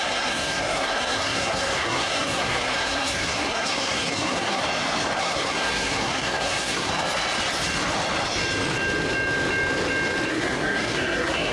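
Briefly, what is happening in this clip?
Long container freight train rolling through a level crossing, its wagons clattering over the rails, with the crossing's warning bell ringing under the train noise.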